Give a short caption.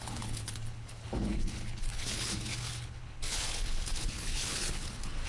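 Irregular crinkling and rustling as the plastic backing strip is peeled off the adhesive seam of foam pipe insulation, over a steady low hum.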